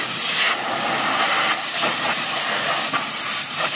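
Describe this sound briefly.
High-pressure water jet from a pressure-washer lance hissing steadily against a car's wheel, plastic hubcap and tyre, wavering as the spray is moved over them.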